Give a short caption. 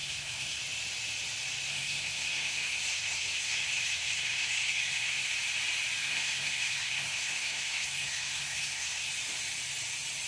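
CNC-converted Grizzly G0704 mill, belt-driven by a water-cooled 2.2 kW spindle, cutting aluminium. A steady hiss from the coolant nozzle is the main sound.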